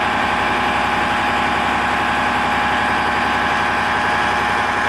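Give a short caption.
Crane truck's diesel engine running steadily.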